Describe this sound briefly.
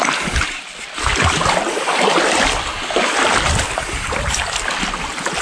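Water sloshing and splashing around the legs of someone wading a shallow, slow creek, in irregular steps, with intermittent low rumbles of wind on the microphone.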